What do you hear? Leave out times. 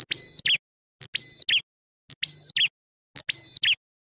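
Looped bird-lure recording of the prenjak atas (ciblek klawu) call.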